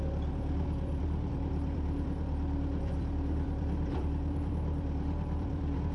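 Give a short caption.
Deutz D 6806 tractor's air-cooled six-cylinder diesel running steadily while the tractor pulls a meadow drag across grassland, heard close up from the hood.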